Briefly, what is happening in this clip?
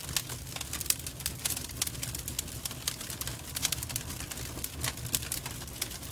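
Wood fire burning in a fireplace, crackling with many small irregular pops and snaps over a low steady rumble.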